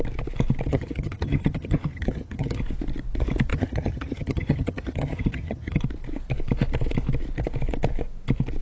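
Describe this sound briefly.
Steady, fast typing on a Gopolar GG86 mechanical keyboard with a polycarbonate plate, lubed and filmed silent Alpaca linear switches and OSA keycaps: a dense run of soft keystrokes, thinning briefly a couple of times.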